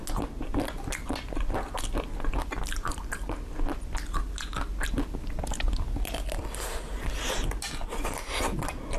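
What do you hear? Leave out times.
Close-miked biting and chewing of frozen food.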